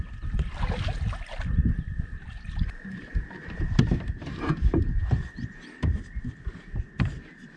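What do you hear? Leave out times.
Canoe being paddled: a wooden paddle dipping and splashing in the water, with scattered sharp knocks and clicks of the paddle and gear against the hull. A faint, steady high whine runs underneath.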